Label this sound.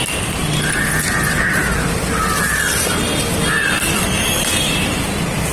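crow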